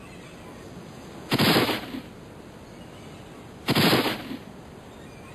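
Two pistol shots, about two and a half seconds apart, each a short loud crack with a brief tail, over a steady background hiss.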